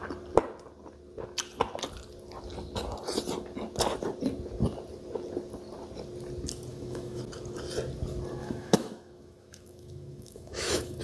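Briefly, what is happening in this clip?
Close-miked chewing and biting, with many short wet mouth clicks and lip smacks, from a man eating chicken and rice by hand.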